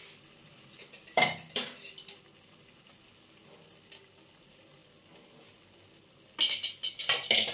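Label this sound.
frying pan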